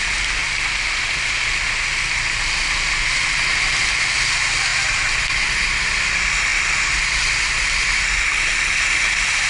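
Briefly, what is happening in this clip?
Motorcycle ploughing through floodwater on a street: a steady rush and splash of water thrown up by the tyres over a low engine and wind rumble.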